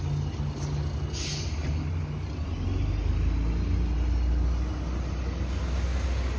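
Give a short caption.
MAZ 105.065 articulated city bus's diesel engine running at the stop.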